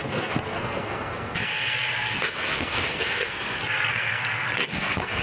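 Main battle tank driving with its engine running in a steady low rumble, over which three sharp gunfire bangs come about two seconds apart.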